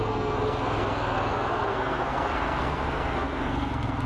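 Motorcycle engine running at low revs with a steady exhaust beat, heard from the rider's seat, while an oncoming truck's engine passes close by.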